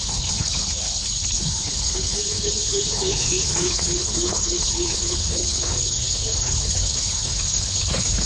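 Steady high-pitched insect chorus, with a thin continuous trill running over it. From about two seconds in, a low call of fast, even pulses repeats for about four seconds, with a few faint clicks.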